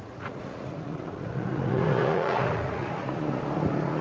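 A car driving past on the road: engine and tyre noise swelling to a peak a little past halfway, then fading.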